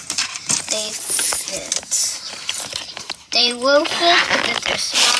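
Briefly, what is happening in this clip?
Small toys being handled and rummaged at close range: scattered clicks, taps and rustles.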